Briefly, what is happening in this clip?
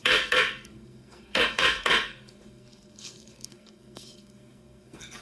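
A metal spoon scraping and clinking in a glass dish as a crumbly ground mixture is spooned into a food processor bowl.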